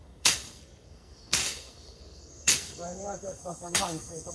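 Machete chopping through brush and vines: four sharp cuts about a second apart.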